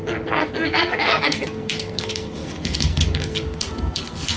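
Umbrella cockatoo's claws clicking and tapping on a hard floor as it runs, a quick, uneven patter of small clicks.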